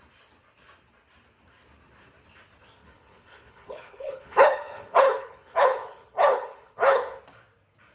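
A Rottweiler barking: a run of five loud barks in quick, even succession about four seconds in, after a few faint earlier sounds.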